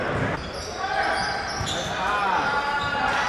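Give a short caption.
Live basketball game sound on an indoor hardwood court: the ball bouncing, sneakers squeaking on the floor and players' voices, all echoing in a large gym.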